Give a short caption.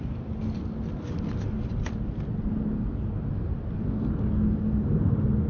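Steady low rumble of wind on the microphone.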